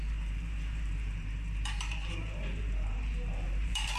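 Light clinks and scrapes of ghee being scooped from a glass jar onto biryani rice in an aluminium pot, in three short clusters: at the start, midway and near the end. A steady low hum runs underneath.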